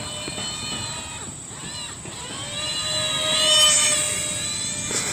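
Battery-powered electric motor and propeller of a styrofoam RC model airplane whining in flight. The pitch bends upward and the whine grows loudest about four seconds in, then eases.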